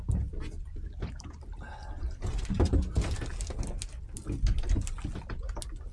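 Seawater splashing and dripping as a thornback ray is lifted out of the water beside a boat, with many sharp knocks and clicks. The biggest splashes come about two and a half seconds in and again about four and a half seconds in.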